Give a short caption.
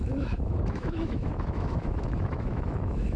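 Mountain bike rolling fast over a dirt and gravel trail: a steady rumble of tyres on the ground with constant small rattles and clicks from the bike, and wind buffeting the microphone.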